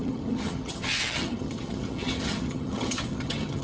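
Serrated bread knife slashing the floured top of a risen bread dough: soft rasping cuts, with one louder hissing rush about a second in and faint crackles near the end.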